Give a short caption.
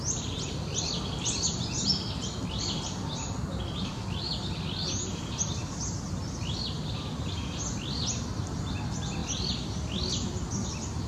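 Small birds chirping in quick, high, scattered chirps throughout, over a steady low background noise.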